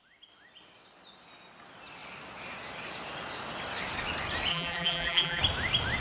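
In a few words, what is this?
birds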